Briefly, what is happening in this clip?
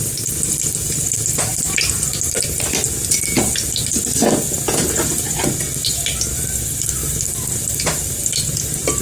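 Whole spices, a bay leaf among them, sizzling and crackling in hot oil in an aluminium pressure cooker: the tempering stage, where the spices splutter in the oil.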